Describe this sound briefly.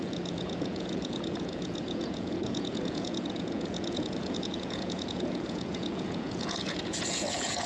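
Baitcasting reel being wound in, a fast, fine ticking whir, over a steady low hum.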